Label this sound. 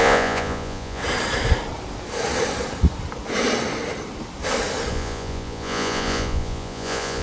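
breathing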